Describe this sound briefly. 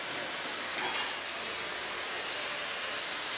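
Oxy-acetylene cutting torch hissing steadily as it cuts steel.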